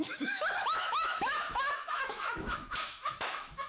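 Loud, hysterical laughter in quick repeated high-pitched bursts, with several sharp hand slaps in the second half.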